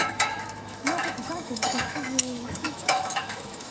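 Irregular light metallic clicks and clinks of climbing-harness hardware: carabiners and lanyard clips knocking together.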